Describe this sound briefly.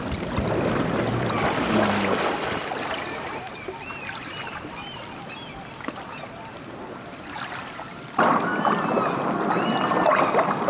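River water running with birds calling in short, high chirps.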